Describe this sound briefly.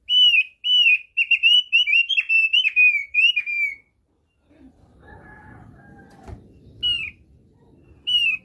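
Thick-billed white-eye (opior paruh tebal) singing.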